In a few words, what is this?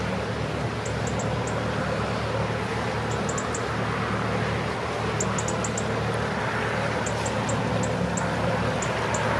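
boat engine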